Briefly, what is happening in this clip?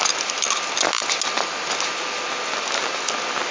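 Scattered light clicks, taps and rustles as the plastic Commodore 64 case is turned over on a workbench and a tub of baking soda is handled.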